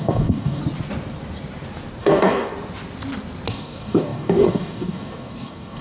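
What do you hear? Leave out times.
Microphone and lectern handling noise: a series of knocks, bumps and clicks with some rustling.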